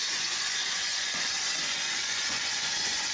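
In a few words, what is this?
steam train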